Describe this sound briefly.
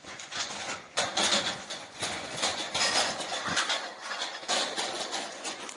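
Wild boars trapped in a steel-mesh cage trap calling and jostling, with repeated irregular knocks and rattles throughout.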